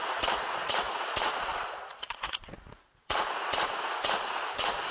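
Pistol shots fired in quick succession, about two a second: six, then a pause of about a second and a half, then five more.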